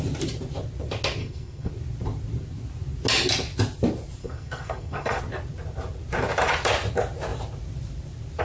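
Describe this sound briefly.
Irregular clicks and knocks of a socket wrench, Allen wrench and bolt hardware against the MDF foosball table frame as the leg bolts are tightened, over a low steady hum.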